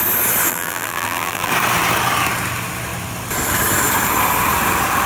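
Hornby OO-gauge model train, the Flying Scotsman locomotive and its coaches, running past on the track: a steady motor whir and wheel rumble that swells as the train comes close. About three and a half seconds in, the sound changes abruptly.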